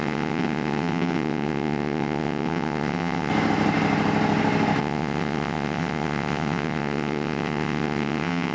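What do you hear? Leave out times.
2013 Aprilia Shiver 750's V-twin engine idling steadily through an aftermarket exhaust.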